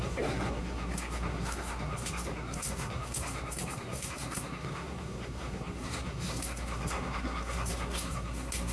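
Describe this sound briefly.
Grooming shears snipping through a golden retriever's coat: sharp clicks at irregular intervals, some in quick runs, with the dog panting.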